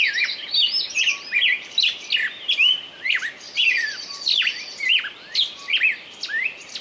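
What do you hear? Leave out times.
Small songbirds chirping continuously, many quick short chirps overlapping.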